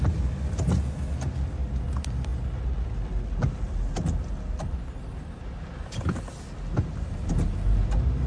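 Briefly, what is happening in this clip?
A vehicle driving through floodwater in the rain, heard from inside the cab: a steady low rumble of engine and water under the tyres, with scattered sharp taps throughout.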